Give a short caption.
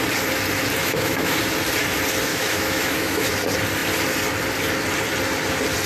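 Wooden spatula stirring thick lauki halwa (grated bottle gourd) in a kadhai, knocking and scraping against the pan at irregular intervals over a steady sizzle.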